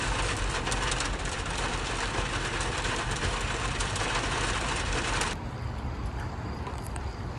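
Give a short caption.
Rain falling on a car's roof and windshield, heard from inside the cabin as a steady hiss full of small drop ticks over the car's low rumble.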